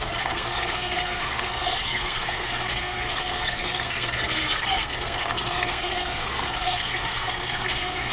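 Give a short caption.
Water and wind rushing past a Hewescraft 180 River Runner jet boat under way, an even hiss. Under it a faint hum holds steady.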